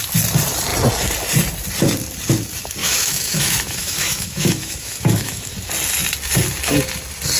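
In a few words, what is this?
fabric rustling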